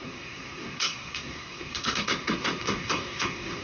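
Clicks of a detented rotary control on a Hewlett-Packard analogue oscilloscope being turned by hand: one click about a second in, then a quick run of about ten clicks.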